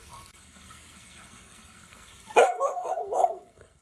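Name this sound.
dog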